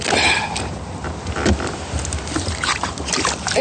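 Plastic sea kayak being worked over a submerged log in shallow water: paddle splashes with scattered knocks and scrapes of the hull, a sharp knock about halfway through the loudest.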